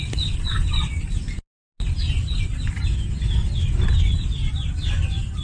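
A bird chirping repeatedly: a steady run of short, high chirps, about four a second, over a low rumble.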